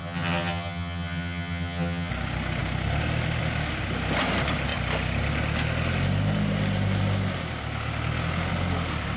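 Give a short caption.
Backhoe loader's diesel engine running steadily and revving up and easing off a couple of times, with a couple of faint knocks.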